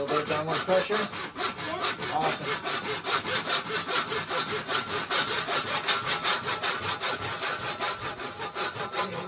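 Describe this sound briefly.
Hand saw cutting through a white PVC pipe.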